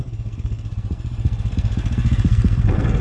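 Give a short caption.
AJP PR7's single-cylinder engine running at low revs.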